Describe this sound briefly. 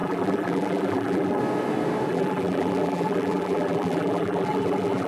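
In-flight noise of a KC-10A Extender tanker heard from inside the aircraft: steady engine and airflow noise with several steady whining tones.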